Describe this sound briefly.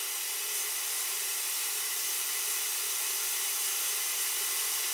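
Blast cabinet running: the compressed-air blast gun hisses steadily as it fires fine glass bead media at the gun's steel parts.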